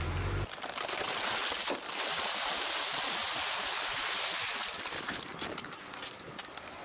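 A bag of cheese crisps crackling and crunching as a heavy vehicle tyre rolls onto it and crushes it. A low engine hum drops away about half a second in, and the crackling is loudest in the middle.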